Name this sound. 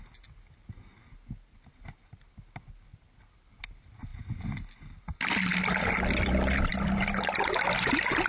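jet ski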